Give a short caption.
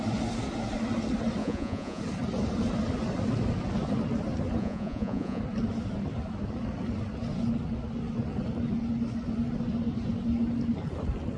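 Motorboat engines running at speed, a steady drone over rushing water spray, with wind noise on the microphone.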